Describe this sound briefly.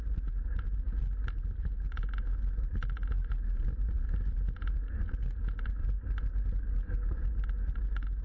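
Steady low rumble of wind buffeting the microphone of a camera mounted on a mountain bike, with the tyres rolling over a gravel dirt track on a climb.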